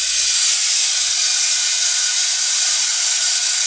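Small hobby heat gun running, its fan blowing hot air with a steady rushing hiss and a faint motor whine.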